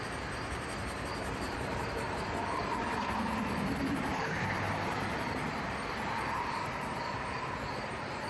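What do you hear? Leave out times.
Crickets chirping in a steady, even pulse.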